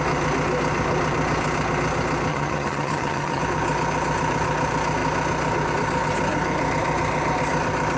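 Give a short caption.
Caterpillar 420E backhoe loader's diesel engine idling steadily.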